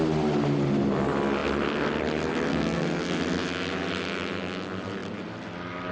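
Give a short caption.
Several small racing motorcycles going past at full throttle, their engine notes overlapping. Each engine's pitch bends and drops as the bikes go by.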